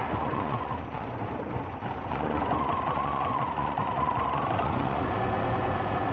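Honda Stream's four-cylinder petrol engine idling steadily just after starting, running again after a carbon clean of its combustion chambers and with the spark plugs and ignition coils refitted. It runs a little louder from about two seconds in.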